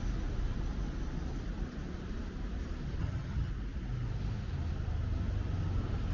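Urban street ambience: a steady low rumble of road traffic, with no single event standing out.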